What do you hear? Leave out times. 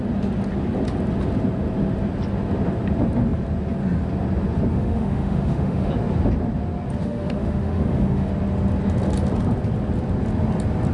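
Cabin running noise of an E5-series Shinkansen train.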